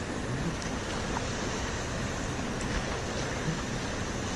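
Steady rush of a river rapid's whitewater, heard from a kayak floating in the churning water just below it.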